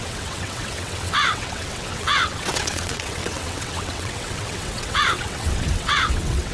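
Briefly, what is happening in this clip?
Steady rushing-water ambience.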